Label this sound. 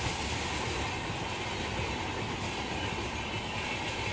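passing train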